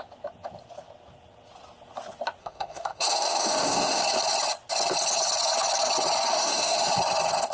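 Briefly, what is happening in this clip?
A sharpening stone on a guided knife-sharpening system is worked rapidly back and forth along the edge of an S35VN steel blade, giving a steady rasp in long runs broken by short pauses.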